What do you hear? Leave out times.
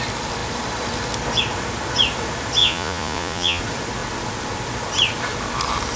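Male house sparrow chirping: about nine short, falling cheeps at uneven intervals, over a steady hiss of rain.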